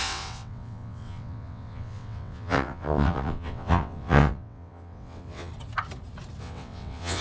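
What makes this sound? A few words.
power tool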